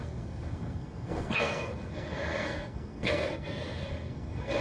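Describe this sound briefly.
A teenage girl breathing hard while straining: about five sharp, effortful breaths and grunts with pauses between them, as she struggles to fasten jeans that are too tight.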